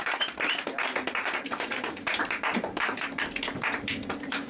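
A small audience clapping, the separate claps distinct and irregular.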